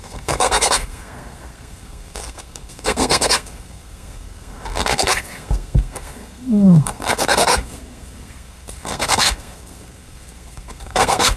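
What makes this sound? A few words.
metal file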